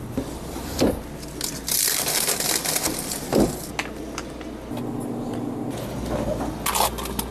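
Handling noises of picking items off store shelves: a few sharp clicks and knocks from doors and handles, and a crinkle of a plastic drink pouch about one and a half seconds in. The loudest knock comes near the middle.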